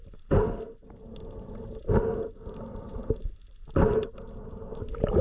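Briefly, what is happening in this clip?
Muffled water sounds, as heard underwater, with frequent sharp clicks and pops.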